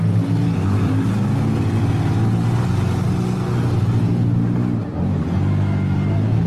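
Minivan engines running and revving, their pitch rising and falling, with a brief drop about five seconds in.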